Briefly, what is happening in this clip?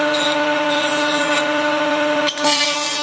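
An electric power tool running with a steady motor whine as it works wood. The rasping, grating noise of the tool biting into the wood comes and goes over the top.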